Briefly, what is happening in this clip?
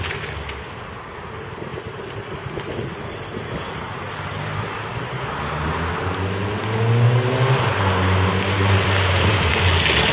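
Suzuki Bandit 1200S oil-cooled inline-four motorcycle engine pulling hard.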